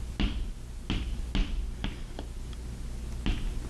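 Chalk on a chalkboard while writing: a run of sharp, irregular taps and clicks, about seven in all, as the chalk strikes the board. A steady low hum runs underneath.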